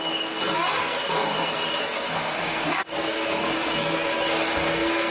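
Electric hand mixer running steadily, beating eggs and powdered sugar for a cake batter, with a steady whirr and hum. It breaks off for an instant about two and a half seconds in.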